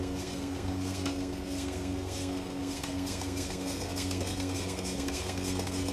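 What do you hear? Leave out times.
Long metal ladle scraping and stirring thick Mysore pak mixture in a steel kadai, in quick repeated strokes, over a steady low mechanical hum.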